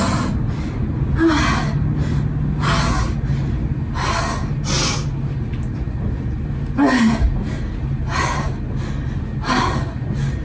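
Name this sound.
breathing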